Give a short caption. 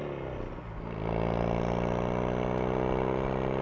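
Ford Focus RS engine and exhaust.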